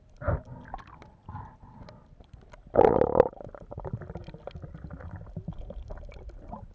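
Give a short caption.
Muffled underwater gurgling and knocking, heard through a camera housing while a speared grouper is handled on the spear shaft.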